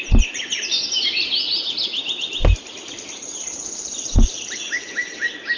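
Many small birds chirping and twittering, with a fast high trill in the middle. Four sharp clicks stand out, about every two seconds.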